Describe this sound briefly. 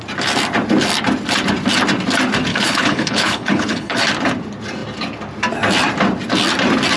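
Hand wrench working a rusted fastener on an old car's grille.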